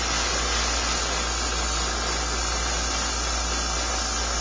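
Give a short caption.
Airbrush spraying paint onto a small model part: a steady, unbroken hiss of air and paint.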